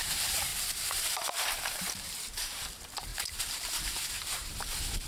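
Gloved hand mixing raw pork ribs with salt, sugar and soy sauce in a metal bowl: wet squishing and rustling of meat and plastic glove, with a few sharp clicks.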